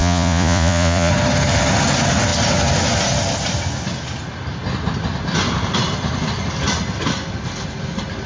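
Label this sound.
passenger train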